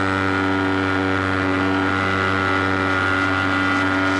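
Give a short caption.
Steady electrical buzz on the model plane's onboard FPV audio feed. It holds several fixed pitches and never changes, broken now and then by a sharp click of radio-link static.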